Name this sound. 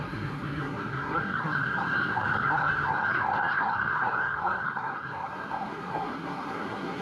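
siren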